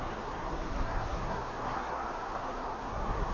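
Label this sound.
vehicle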